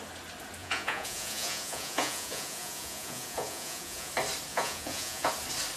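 Sliced onions sizzling in oil in a nonstick wok, stirred with a wooden spatula that scrapes and knocks against the pan at irregular intervals, about nine strokes in all. The sizzling turns louder and brighter about a second in.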